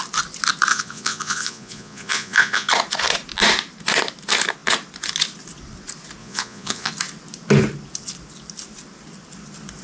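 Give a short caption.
Slime being squished, stretched and pressed by hand, giving irregular sticky pops and crackles in clusters.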